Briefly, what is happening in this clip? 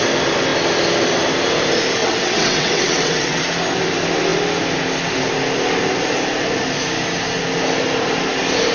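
Fully automatic two-bobbin winding machine running: a steady mechanical whir and hum with a few light clicks.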